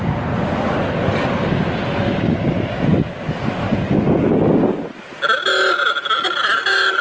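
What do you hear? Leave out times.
Vehicles passing on the road: a pickup truck and a Ford Model A driving by, with steady road noise swelling and fading.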